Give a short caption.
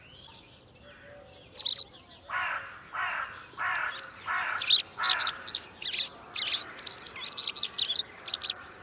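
Wild birds chirping and calling in the trees: many quick high chirps.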